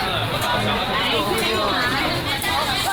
Aiguo St., Douliu City - Sellers selling sound
Walking in the market, Sellers selling sound
Yunlin County, Taiwan, 25 January 2017, 10:44